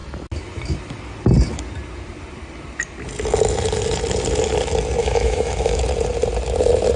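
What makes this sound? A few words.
water pouring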